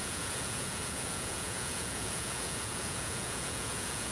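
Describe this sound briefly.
C-17 Globemaster III's turbofan engines running steadily at ground idle.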